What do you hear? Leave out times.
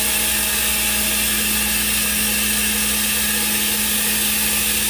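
Thermwood CNC router running while it machines a wooden part: a steady hum and hiss from the spindle and machine, with faint brief whines now and then as the head moves.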